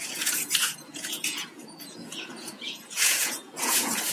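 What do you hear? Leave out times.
Flat plastic basket-weaving wire being handled and knotted by hand: strands rustling, scraping and clicking against each other in short, irregular strokes.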